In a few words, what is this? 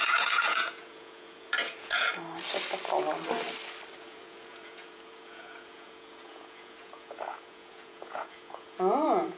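spoon stirring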